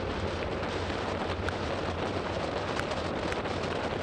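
Steady rush of wind over the microphone and tyre hiss on the wet road during a fast bicycle descent in pouring rain, with a few faint ticks near the end.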